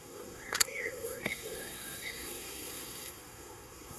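A few short bird chirps, with two sharp clicks, one just before a second in and one about one and a half seconds in.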